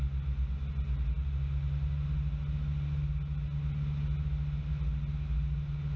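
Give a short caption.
Robin DR400 single-engine piston airplane heard from inside the cockpit, its engine and propeller running steadily at low power through the landing and rollout.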